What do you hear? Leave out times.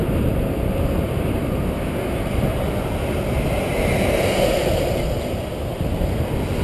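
Wind buffeting the microphone of a helmet-mounted camera on a moving bicycle, a loud, steady low rumble.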